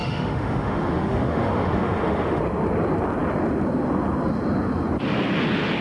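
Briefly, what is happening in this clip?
F-16 Fighting Falcon jet engine.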